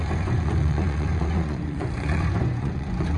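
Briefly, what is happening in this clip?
Heavy vehicle engines working hard under load as a tracked recovery vehicle and a wheeled loader move a derelict Centurion tank.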